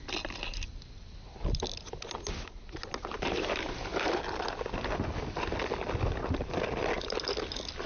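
Clear plastic tackle box being handled while a lure is picked out: a few sharp plastic clicks about one and a half to two and a half seconds in, then continuous rustling and rattling handling noise.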